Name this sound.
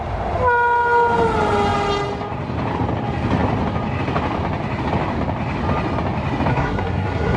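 train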